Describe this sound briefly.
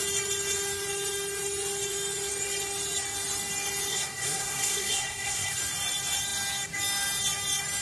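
CNC stone-carving router's spindle running steadily with a held whine, its water-cooled bit grinding into a stone slab as it carves a relief.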